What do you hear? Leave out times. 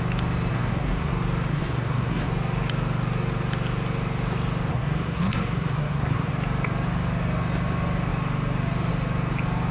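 A steady low machine hum, with a few faint light clicks scattered through it.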